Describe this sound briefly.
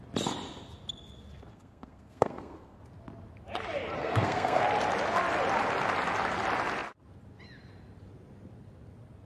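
Tennis rally on a hard court.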